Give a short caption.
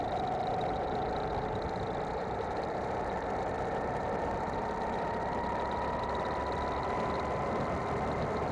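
Go-kart engine heard close up from on board, running continuously at speed, its pitch slowly rising and falling as the kart speeds up and slows through the laps.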